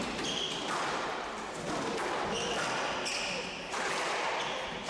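Squash rally: the ball is struck by rackets and smacks off the court walls several times, while shoes squeak on the wooden court floor over a steady background din.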